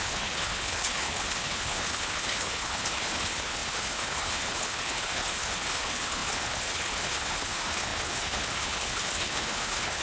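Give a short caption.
Steady rain falling on grass.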